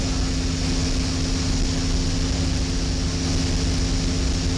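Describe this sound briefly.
DHC-6 Twin Otter's twin turboprop engines and propellers droning steadily, loud inside the cockpit on final approach, with a constant low propeller hum under rushing air noise.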